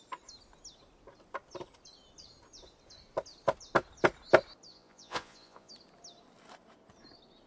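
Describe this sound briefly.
Repeated sharp strikes on wood, coming in quick runs of several blows with pauses between. A bird chirps rapidly and repeatedly in the background through much of it.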